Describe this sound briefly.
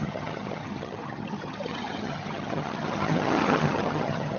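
Ambient waterside noise.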